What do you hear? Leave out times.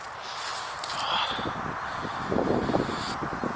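Dry stems and twigs rustling and snapping as someone pushes through brush on foot, a steady run of crackling ticks.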